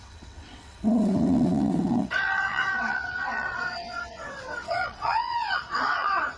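Bichon Frise dog howling in imitation of a rooster's crow: a long, wavering, pitched call that rises and falls, starting about two seconds in. Before it there is a brief, loud, low buzzy sound.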